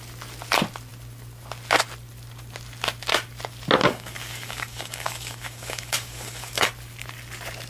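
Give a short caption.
Packaging around a mailed fingerboard deck being unwrapped by hand.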